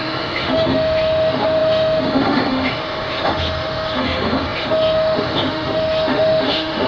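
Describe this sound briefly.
FDM 3D printer printing, its stepper motors whining in shifting tones as the print head darts back and forth laying down infill, with short falling chirps at each quick move.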